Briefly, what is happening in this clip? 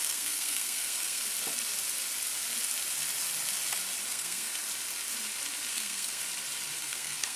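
Diced sweet potatoes sizzling in a frying pan, with a few light knocks of a spatula against the pan.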